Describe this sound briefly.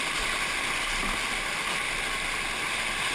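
Rushing whitewater of a class IV river rapid, heard from a kayak running it: a steady hiss of churning water.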